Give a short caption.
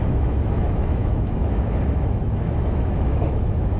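Steady low rumble of a Mercedes-Benz lorry's engine and tyres heard from inside the cab at motorway speed, with wind noise around the cab in strong gusty winds.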